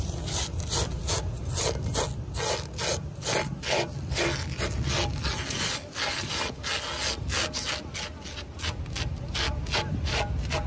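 A gloved hand rubbing and smearing thin bread batter across a round metal griddle, giving a quick run of short scraping swishes at about three strokes a second. A low steady rumble runs underneath.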